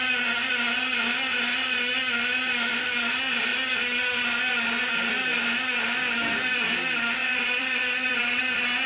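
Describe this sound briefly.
Robotic MIG welding arc on an aluminium radiator.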